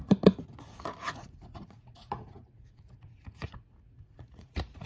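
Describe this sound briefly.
Hands handling a small white cardboard box and its paper insert.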